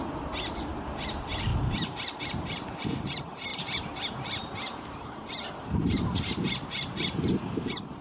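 Grackle fledgling begging: a rapid run of short, high calls, about three or four a second, with a brief pause near the end. Low wind rumble on the microphone lies under it and gusts up about two-thirds of the way through.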